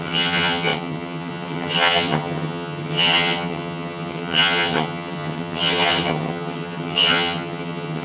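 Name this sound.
ratchet wrench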